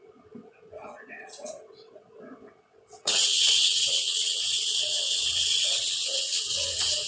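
Instant Pot electric pressure cooker vented by a quick release: the steam release valve is opened about three and a half seconds in and a loud, steady hiss of escaping steam starts abruptly and keeps going as the pressure is let out after cooking.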